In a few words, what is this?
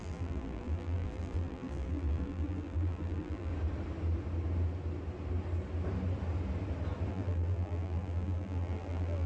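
metro train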